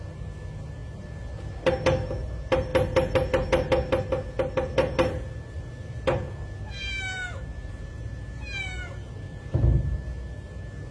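A cat pawing at a padlock on a door's sliding bolt, rattling it against the wooden door in a quick run of metallic knocks, about five a second for some three seconds, then one more knock. The cat then meows three times, with a dull thump between the second and third meow.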